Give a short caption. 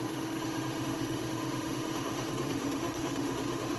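Milling machine running with a Criterion boring head spinning in the spindle, boring out a hole in a metal plate: a steady machine hum.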